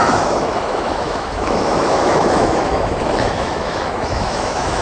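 Steady rush of wind and waves, with wind buffeting the microphone.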